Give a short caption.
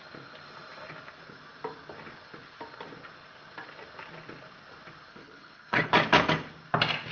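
Pasta being stirred with a wooden spoon in an aluminium pot of boiling water: a steady hiss with small scrapes and ticks.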